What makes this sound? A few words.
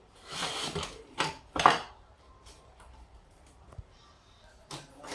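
printer casing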